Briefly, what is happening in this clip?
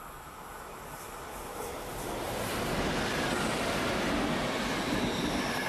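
Frecciarossa high-speed electric train passing through the station at speed without stopping.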